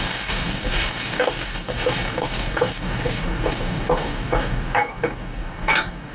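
Metal spatula scraping and knocking against a wok as stir-fried beef is scraped out onto a plate, in short strokes about two a second. Under the strokes the hot wok keeps sizzling, fading out about four and a half seconds in; the loudest knock comes near the end.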